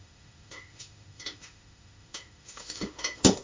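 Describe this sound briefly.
Small scissors snipping into a rubbery squeeze-chicken stress toy over a glass bowl.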